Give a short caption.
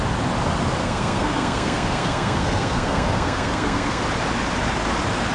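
Steady road traffic on a multi-lane city street: a continuous rumble of passing cars and trucks.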